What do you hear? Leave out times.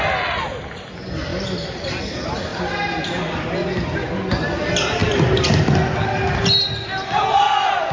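Basketball game in a gym: the ball bouncing on the hardwood floor again and again.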